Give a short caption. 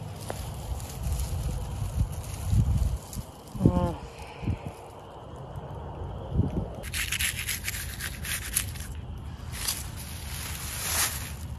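Scraping and rustling as dog droppings are scooped off grass with a small handheld shovel and a plastic trash bag is handled.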